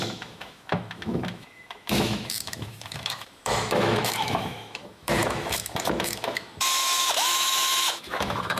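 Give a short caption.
Hand tools working on a BMW S85 V10 oil pump as it is taken apart: irregular ratchet clicks, knocks and metal parts clinking.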